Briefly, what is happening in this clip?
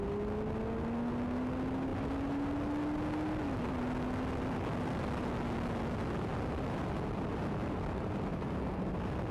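Motorcycle engine pulling away: a steady engine note at low speed.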